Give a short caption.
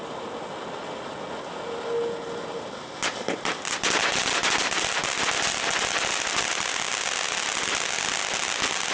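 Phantom Fireworks Golden Pine Forest fountain firework spraying sparks with a steady hiss.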